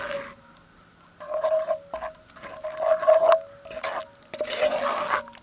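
Wooden spoon stirring thick oatmeal in a cast-iron Dutch oven, scraping against the pot in about five strokes of half a second to a second each.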